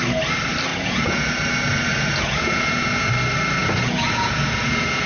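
Small electric hydraulic pump of an RC scale bulldozer running with a steady whine while its servo-driven valve works the rear ripper; the whine shifts several times as the pump speeds up and slows with the stick, with a few faint clicks.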